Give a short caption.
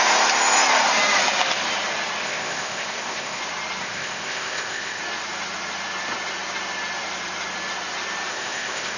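Vehicle engine revving hard in a burnout while its spinning tires squeal, the engine pitch rising and falling again and again.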